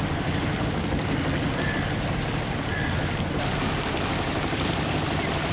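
A river boat's engine running steadily under way, a low even drone, with wind noise on the microphone.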